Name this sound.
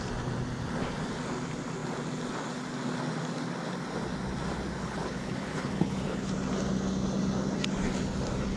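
wind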